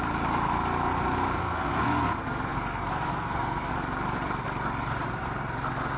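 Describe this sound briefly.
Royal Enfield Himalayan's single-cylinder engine running as the motorcycle rides along.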